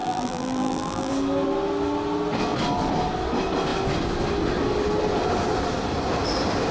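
Hanshin Mukogawa Line electric train running past: its traction motors whine in several tones that glide slowly in pitch. From about two and a half seconds in, the wheels clack over rail joints in a quick run of clicks.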